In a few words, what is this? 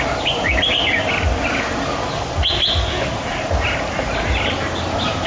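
bulbul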